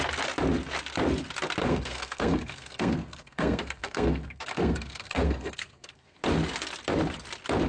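SOG VoodooHawk tomahawk striking a car's side window edge-first in a run of repeated blows, the glass cracking and breaking under each hit. The blows come about one to two a second, with a short pause about five and a half seconds in.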